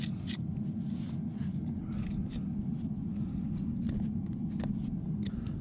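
Hoof knife paring and scraping the sole of a horse's front hoof: a quick run of small cutting ticks near the start, then scattered short scrapes.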